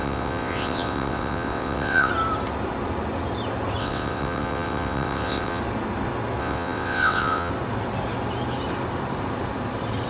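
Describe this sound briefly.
An animal calling outdoors.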